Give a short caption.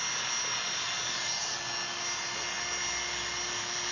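Oster Classic 76 barber's hair clipper running steadily with a hum and hiss as its blade cuts hair, pushed up the back of the head against the grain.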